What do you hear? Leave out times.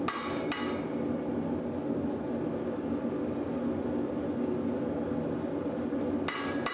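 Forced-air propane burner of a small casting furnace running steadily, its blower driving the flame.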